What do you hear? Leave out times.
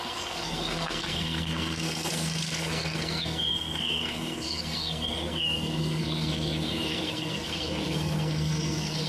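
Birds chirping and singing faintly over outdoor ambience that fades in from silence.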